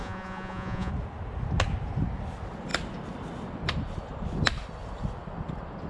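Axe striking wild pig bones on a wooden log, five sharp chops about a second apart.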